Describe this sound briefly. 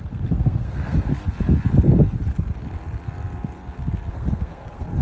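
Wind buffeting the microphone in gusts, over the faint steady hum of the RC plane's O.S. nitro glow engine idling as it taxis.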